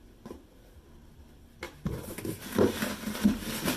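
Near quiet at first. About two seconds in, packaging starts rustling as items are rummaged out of a cardboard delivery box, with two sharp knocks near the end.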